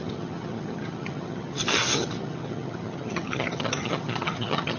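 Steamed king crab meat being sucked out of the leg shell, with one loud slurp about two seconds in, then soft chewing.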